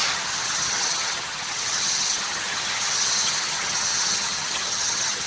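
Outdoor insect chorus: a steady high-pitched hiss that swells and fades about once a second.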